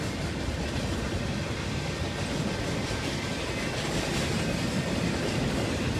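Union Pacific intermodal freight cars, double-stack container cars and then trailers on flatcars, rolling past with a steady noise of steel wheels on rail.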